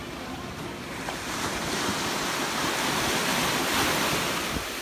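Small wave washing up a sandy beach: a rushing surf hiss that swells over a few seconds, peaks near the end, then begins to ease.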